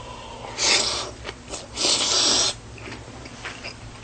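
Two loud, hissy breaths through the nose, about a second apart, from a man chewing a big mouthful of lettuce-wrapped pork belly, with faint chewing clicks between them.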